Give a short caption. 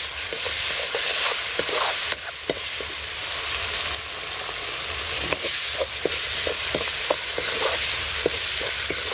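Spice masala with tomato frying in oil in a wok, sizzling steadily.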